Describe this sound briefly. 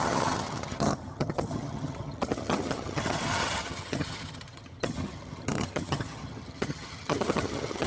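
Aerial firework shells bursting in rapid succession.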